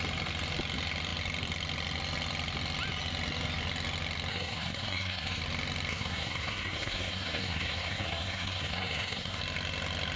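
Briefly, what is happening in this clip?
An old tractor's engine running steadily under load as it pulls a weight-transfer sled down a dirt pulling track, its note hardly changing throughout.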